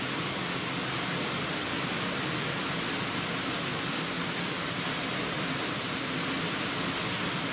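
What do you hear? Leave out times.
Automatic tunnel car wash running: water spraying and brushes turning make a steady rushing noise over a low motor hum.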